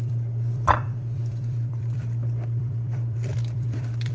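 Hands breaking apart a pomegranate and picking out its seeds: soft squishing and small crackles of rind and seeds, with one sharp snap about a second in. A steady low hum runs underneath.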